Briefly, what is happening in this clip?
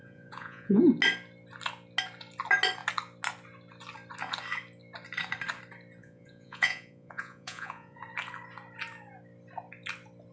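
Metal fork and spoon clinking and scraping on a ceramic plate in short irregular taps, some ringing briefly, as rice, egg and tocino are scooped up, with a faint steady hum underneath.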